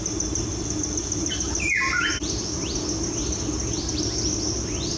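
Crickets chirping steadily in a fast, even pulse, with a short bird chirp about two seconds in and repeated short rising chirps after it.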